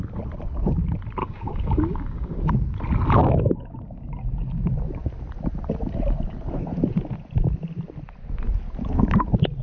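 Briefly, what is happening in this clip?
Muffled underwater rumble of moving water with many small knocks and clicks, picked up by an action camera in a waterproof housing held under the surface beside a hooked shad.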